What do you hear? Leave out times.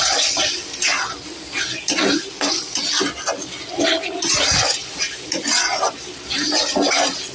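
Metal spatula stirring and scraping thick masala with chopped tomatoes around a kadai, in irregular scrapes and clatters, while the masala sizzles as it fries.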